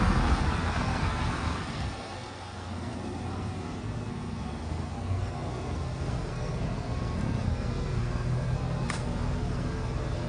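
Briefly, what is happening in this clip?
Outdoor heat pump condensing units running: a steady hum of compressor and condenser fan.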